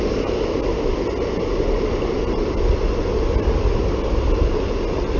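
Steady rushing noise of creek water spilling over a low dam, with a low rumble of wind on the microphone.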